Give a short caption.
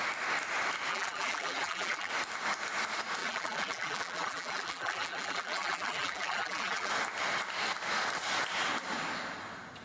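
Audience applauding.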